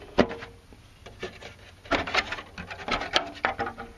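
Plastic engine cover on a Mercedes M112 V6 being pulled and worked off its mounts. There is a sharp snap about half a second in, then a dense run of clattering and rubbing knocks through the second half.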